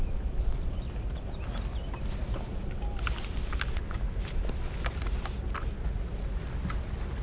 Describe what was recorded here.
Horses in a pasture. You can hear horse chew (-: